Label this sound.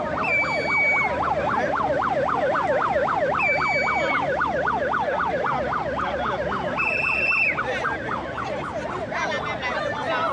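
siren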